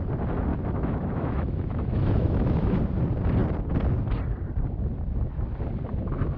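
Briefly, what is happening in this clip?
Wind buffeting a GoPro microphone during a fast snowboard run, mixed with the board scraping over packed snow.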